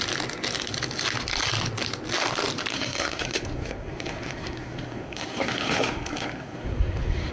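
Crinkling of a trading-card pack's foil and plastic wrapper as it is opened and the cards are pulled out. It comes in several short bursts, the loudest about one and a half and two and a half seconds in.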